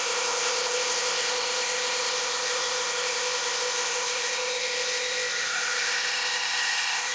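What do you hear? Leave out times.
Corded Dremel rotary tool running at a steady high-pitched whine as its cutting wheel cuts through a plastic truck bumper.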